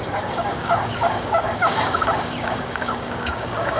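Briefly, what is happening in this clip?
Wild turkey gobblers gobbling.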